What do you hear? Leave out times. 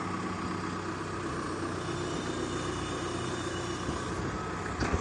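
Rough-terrain forklift's engine running hard with a high whine.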